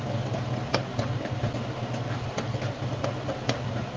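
Spoon stirring a simmering curry in a nonstick frying pan, with scattered light clicks of the spoon against the pan, one sharper about a second in. Under it runs a steady low hum.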